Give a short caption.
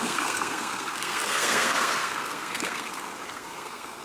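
Ocean surf washing onto a beach.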